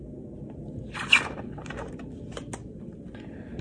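Paper rustling as picture-book pages are turned and handled: one short rustle about a second in, then a few light clicks and taps.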